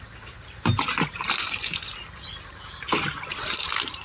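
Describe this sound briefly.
Water poured in uneven spurts from a plastic jerrycan into a diesel pump set's centrifugal pump, priming it before the engine is started.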